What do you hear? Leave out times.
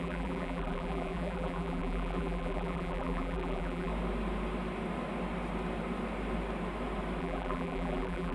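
A stationary Newag Acatus electric multiple unit's on-board equipment running with a steady, even whir and hum.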